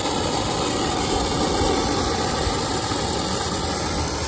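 Brazing torch flame running steadily as it heats a copper refrigerant joint before soldering.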